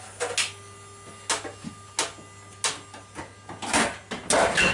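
Irregular clicks and knocks from a Golden Dragon fruit machine being handled, about nine in all, the loudest two near the end, over a steady low electrical hum.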